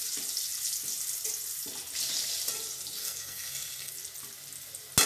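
Potato chunks sizzling in hot mustard oil in a kadai while a metal spatula stirs them. The sizzle slowly dies down, and there is one sharp clack of the spatula against the pan near the end.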